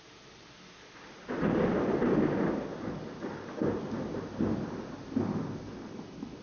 No., Fuqun Street, Xiangshan District, Hsinchu City, Taiwan - August Thunderstorm
A summer thunderstorm moves through the Fuqun Gardens community. Leaves are blown around by wind gusts, and occasional birds and vehicles are heard. Recorded from the front porch. Stereo mics (Audiotalaia-Primo ECM 172), recorded via Olympus LS-10.
臺灣, 1 August 2019